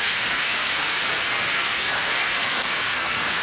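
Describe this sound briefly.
A Porsche race car's flat-six engine heard inside the cabin.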